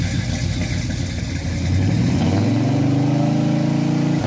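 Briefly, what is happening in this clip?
A 1969 Pontiac GTO's 428 big-block V8 exhaust, through headers and Flowmaster mufflers, heard right at the tailpipe while it warms up after a cold start.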